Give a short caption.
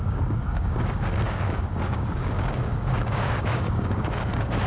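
Wind buffeting the microphone of a camera on a moving bicycle: a loud, steady low rumble with gusty rushes.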